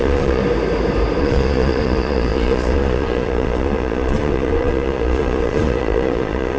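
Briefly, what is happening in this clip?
Seoul Subway Line 8 train running at speed through a tunnel, heard from inside the carriage: a steady loud rumble and rush with a few sharp clicks from the wheels on the track.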